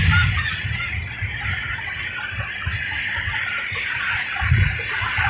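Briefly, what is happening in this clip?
Sea surf: small waves breaking and washing around a concrete breakwater in a steady rush, with low, irregular gusts of wind buffeting the microphone.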